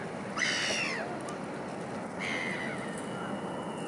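Bird calls over steady background noise: a short call about half a second in, the loudest sound, then a longer call starting about two and a half seconds in.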